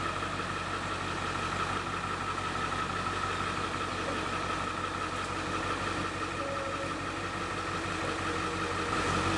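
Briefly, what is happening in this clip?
Ford F-350's diesel V8 idling steadily while the truck creeps backward in reverse.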